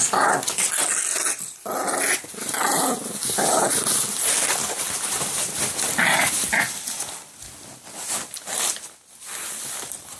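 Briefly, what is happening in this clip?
Five-week-old bully-breed puppies growling at each other as they play-wrestle.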